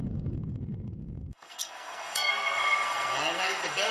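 A low rumble from the intro sting cuts off abruptly about one and a half seconds in. Then a wrestling ring bell dings once, ringing for about a second over a noisy background.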